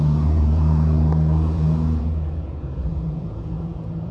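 A motor or engine running steadily with a low hum that drops in level a little over one and a half seconds in.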